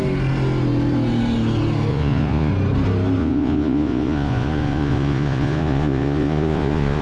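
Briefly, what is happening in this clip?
Late model stock car's V8 racing engine at full race pace, its pitch repeatedly climbing as it revs up.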